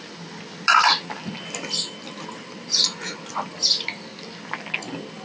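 Fingers mixing rice and curry on a steel plate: scattered small wet squelches and clicks, with one sharp, louder knock about a second in.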